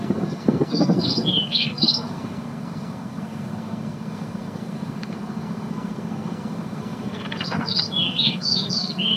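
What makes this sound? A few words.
bird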